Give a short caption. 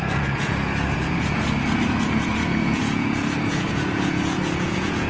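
An engine running steadily at a distance.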